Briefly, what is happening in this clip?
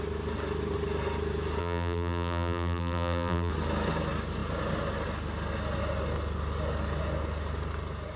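Railroad motorcar (speeder) running along the track with a steady engine drone.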